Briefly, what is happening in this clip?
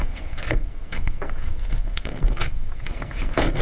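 A utility knife cutting and prying open a stiff plastic blister pack: a busy run of sharp clicks, crackles and scrapes as the plastic is slit and pulled away from the card.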